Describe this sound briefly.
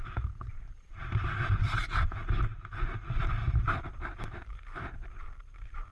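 Irregular rumbling and scraping from a GoPro Hero 3 travelling along a snow-packed road, heard through the camera housing.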